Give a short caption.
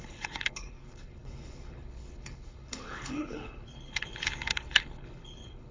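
Scattered clicks and light taps from handling a Leica 1205 total station and its keypad.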